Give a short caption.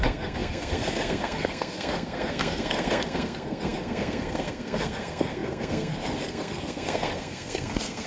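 Dirt bike engine running, with wind buffeting the microphone and scattered knocks.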